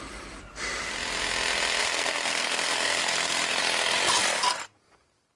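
Reciprocating saw with a fresh blade cutting through a rusted-in rear suspension arm bolt. It starts about half a second in, runs steadily for about four seconds, then stops suddenly.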